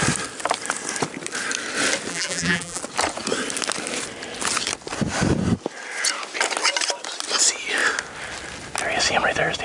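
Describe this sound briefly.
Camouflage clothing brushing and dry grass stalks crackling and rustling as hunters crawl through a field, a dense run of short scratchy clicks.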